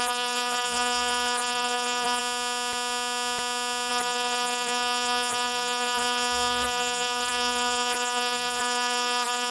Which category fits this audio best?
Sound effects > Objects / House appliances